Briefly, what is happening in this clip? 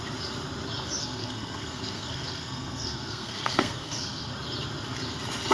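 Water simmering in a stainless steel pot around a ladle with a poaching egg.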